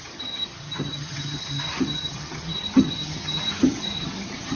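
Urevo U1 walking pad's belt motor running at its lowest speed with a low hum that steps up in pitch about two seconds in. Footsteps land on the moving belt about once a second.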